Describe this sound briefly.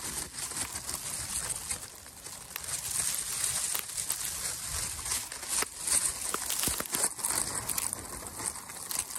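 Footsteps crunching in snow: a steady run of irregular crunches and crackles over a constant hiss.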